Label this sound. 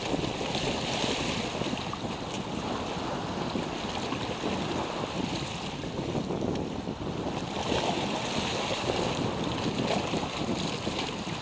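sea waves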